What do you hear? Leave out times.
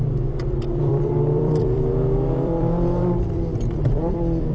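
Modified Mazda MX-5 ND 2.0-litre four-cylinder engine, with a custom 4-into-1 exhaust manifold and Cobalt muffler, running hard on track.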